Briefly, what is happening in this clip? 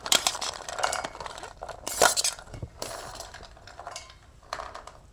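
Steel spoon scraping and clinking against a stainless-steel plate and bowl as boiled sweet corn kernels are pushed off the plate into the bowl.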